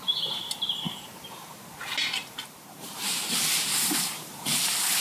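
Dry fallen leaves rustling and crunching in two bursts, about three and a half and five seconds in, as leaves are scattered or walked through. Before them come a brief high chirp near the start and a single knock about two seconds in.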